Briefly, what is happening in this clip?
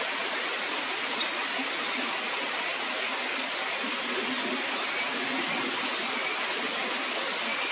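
Steady rush of stream water.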